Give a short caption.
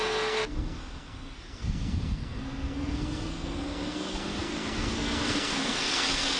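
Supercharged Chevrolet Camaro SS V8 accelerating hard, its engine note climbing in several steps as it shifts up through the gears. After a sudden cut, the same car is heard at speed from a camera on its front grille.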